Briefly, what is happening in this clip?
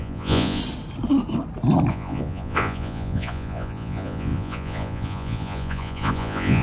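An American Bully dog eating meat and bones from a bowl.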